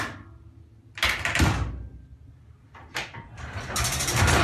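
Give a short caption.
Semaphore signal arm and its signal coupling mechanism being worked, with metal clattering and rattling. There are two stretches of rattle and a hard knock in between.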